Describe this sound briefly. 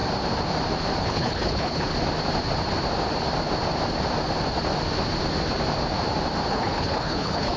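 Aviat Husky A-1C in level cruise: the steady drone of its engine and propeller under a heavy rush of wind on the microphone, with a thin steady high tone over it.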